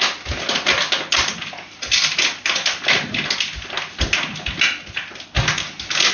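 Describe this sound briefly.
Plastic freezer bags crinkling and rustling in a quick, irregular run of crackles as hands fill them with minced meat and press them flat.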